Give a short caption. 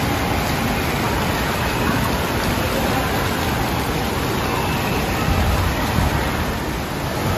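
Water-park water rushing and splashing in a steady, even wash.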